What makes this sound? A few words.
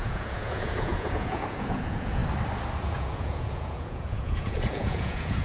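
wind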